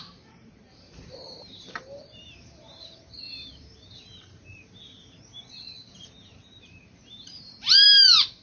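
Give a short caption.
Great kiskadee calling.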